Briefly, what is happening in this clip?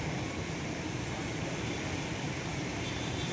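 Busy street traffic of motorcycles, motor tricycles and jeepneys: a steady hum of engines and tyres, with short horn toots a couple of times.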